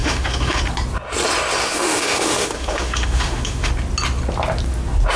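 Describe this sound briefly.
Close-miked slurping of Chapagetti black-bean-sauce instant noodles.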